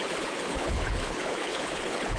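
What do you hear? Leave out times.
Shallow creek running over rocks and riffles, a steady rushing babble.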